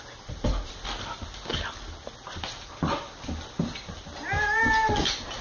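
Orange tabby cat, irritated by a playing puppy, gives one drawn-out angry meow about three-quarters of a second long near the end. It comes after several short, sharp scuffling noises as the two animals tussle on the tile floor.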